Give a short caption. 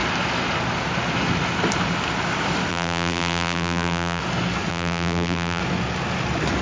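Truck driving on wet roads, heard from inside the cab: a steady engine hum under continuous tyre hiss from the wet pavement.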